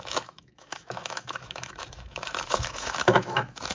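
Crinkly pink printed wrapper on a blind-box mini figure being handled and torn open, an irregular crinkling and crackling. The sound pauses briefly just under a second in, then grows busier through the second half.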